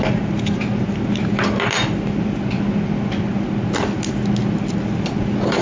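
A handful of light metallic clicks and clinks from a disassembled brass lock cylinder being handled, its pins already removed. The loudest clicks come about one and a half seconds in and just before the end.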